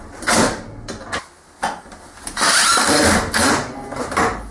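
Cordless drill driving a screw through a pipe-hanger bracket into a wooden ceiling joist. It runs in bursts: a short one about half a second in, a longer run of about a second in the middle, and a brief one near the end.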